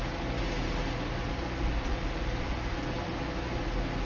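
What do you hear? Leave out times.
Pool pump running steadily in filter mode, with water rushing through the filter plumbing: a loud, even rush over a low hum.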